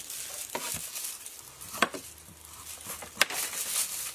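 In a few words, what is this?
knife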